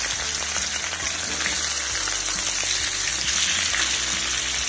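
Fish heads sizzling and crackling in hot mustard oil in a karai: a steady, loud frying hiss.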